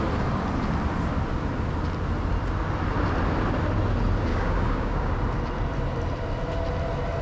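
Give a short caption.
Steady low rumble of vehicle traffic on a city street.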